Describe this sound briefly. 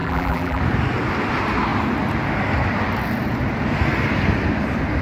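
Steady outdoor background noise: a low rumble and hiss, with wind buffeting the microphone.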